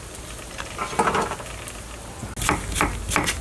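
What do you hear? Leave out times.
A cleaver chopping carrots and cucumber on a wooden cutting board.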